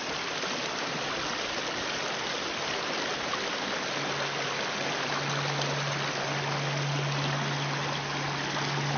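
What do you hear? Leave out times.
Steady rush of river water tumbling through shallow rapids and over rock ledges.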